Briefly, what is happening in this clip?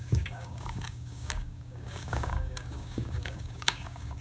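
Cat scuffling against a carpet-covered scratching post and its base: an irregular run of scrapes, rustles and soft taps from claws and fur, with a few brief high squeaky sounds.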